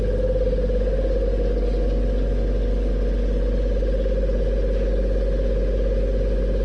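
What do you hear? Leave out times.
A motor-driven machine running with a loud, steady hum.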